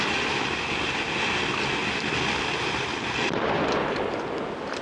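Ground fountain firework spraying sparks with a steady hiss, then a sudden louder burst of crackling about three seconds in that fades away.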